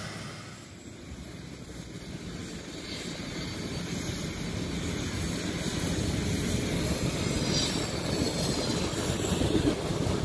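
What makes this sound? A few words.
airplane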